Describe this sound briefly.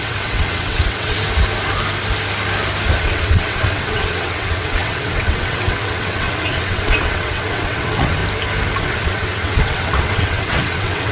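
Marinated chicken pieces frying in hot oil in a kadai: a steady sizzle with scattered small crackles and pops, over a steady low hum.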